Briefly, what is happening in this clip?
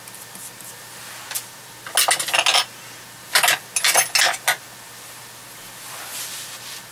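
Plastic cling wrap over clay crinkling as it is pressed and jabbed with a wire texturing tool.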